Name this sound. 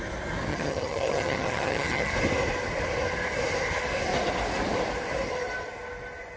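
train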